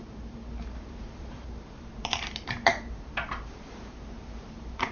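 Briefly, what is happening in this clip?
Scattered clicks, clinks and knocks of small metal parts being handled: a servo robot with an aluminium frame set into a wooden box and its metal lid and joystick knob fitted.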